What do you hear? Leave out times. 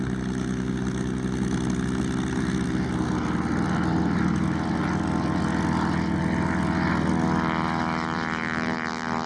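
Packard-built Merlin V-12 engines of P-51 Mustangs in three takes. In the first, one runs at takeoff power on its roll, its pitch falling as it passes.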